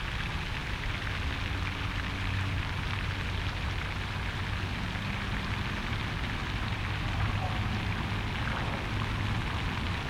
This is a pond with a fountain located in the Smyrna Market Village which is frequented by water fowl. It's near a road and sidewalk, so you can hear traffic sounds and bikes. There was a visitor sitting in the swing bench on the left while I was taking the recording.
Recorded with Tascam Dr-100mkiii with dead cat wind screen.
Georgia, United States